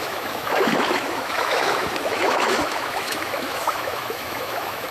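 Shallow, rocky river running steadily over a riffle, with two brief splashes about one and two and a half seconds in.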